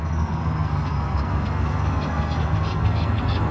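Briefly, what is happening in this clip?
Steady rumble of highway traffic.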